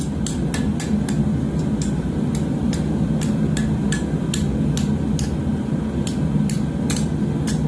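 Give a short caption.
Hand hammer striking red-hot coil-spring steel on an anvil's hot-cut hardy to cut off the excess, each blow ringing the anvil.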